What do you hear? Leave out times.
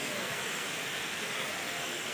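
Multi-storey indoor waterfall: a steady rush of water falling from a great height down the cascade into the pool below.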